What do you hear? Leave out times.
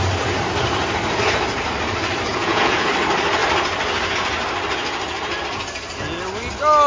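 Mine-train roller coaster cars running along the track with a steady rumble and rattle.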